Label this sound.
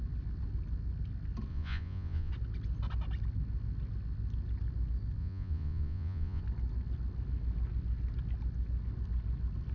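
outboard motor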